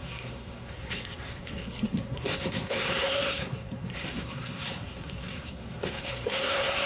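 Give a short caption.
Coarse sea salt being pressed by a gloved hand onto plums packed in a glazed earthenware jar, salting them for umeboshi. Gritty crunching of salt grains, with several sharp clicks and knocks.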